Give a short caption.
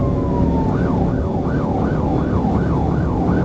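Police car siren sounding over the loud road and engine noise of the patrol car at about 95 mph.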